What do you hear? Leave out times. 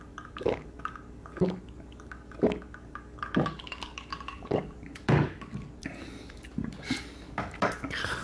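Drinking from a glass of iced drink.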